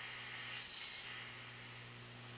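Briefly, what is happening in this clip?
High-gain tube amp squealing with feedback: several short, high-pitched whistles that start and stop.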